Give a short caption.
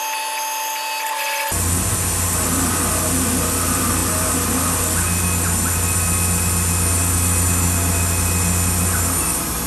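Super Prolight 1000 CNC mill's spindle cutting aluminium with an end mill: a steady machining hum and whine.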